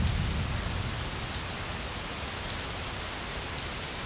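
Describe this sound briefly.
Steady rain falling on wet pavement and puddles, an even hiss with many small drops ticking.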